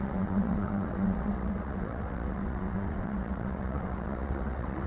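Low rumble of a large vehicle passing, with a steady drone that fades out about four and a half seconds in.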